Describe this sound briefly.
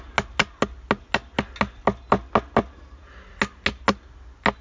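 Small hammer tapping chicken-wire netting and its staples against a wooden fence post.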